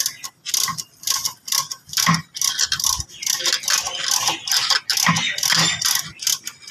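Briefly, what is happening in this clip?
Hand ratcheting screwdriver clicking in quick, irregular runs as it works screws loose on the underside of a Caterpillar C18 diesel engine.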